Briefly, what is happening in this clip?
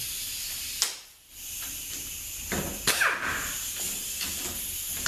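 Metal parts of a 42RLE transmission oil pump being handled and taken apart on a bench: intermittent scrapes, slides and clinks over a steady hiss.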